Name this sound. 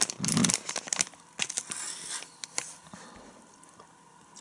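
snack bag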